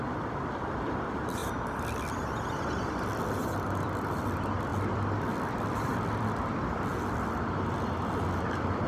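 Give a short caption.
Steady road traffic noise.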